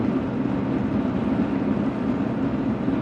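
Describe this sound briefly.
Steady road and engine noise heard from inside a car's cabin while driving on a highway.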